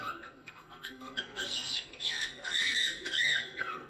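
Cockatiel singing: a quick run of chirps and warbled whistles that grows louder and denser about halfway through, with a fast rising-and-falling note near the end.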